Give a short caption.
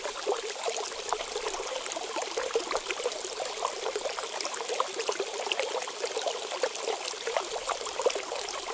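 Shallow stream running over rocks: a steady, even rush of water with little deep rumble.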